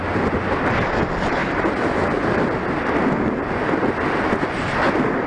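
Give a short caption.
Wind buffeting the microphone of a camera mounted on a racing road bicycle at speed: a loud, steady rumble with no pauses.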